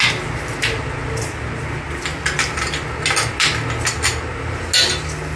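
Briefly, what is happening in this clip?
Small hard object being handled in gloved hands.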